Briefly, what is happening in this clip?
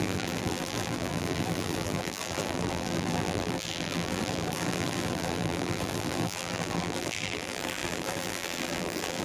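Automatic lavash bread production line, dough sheeter and conveyor oven, running with a steady mechanical hum.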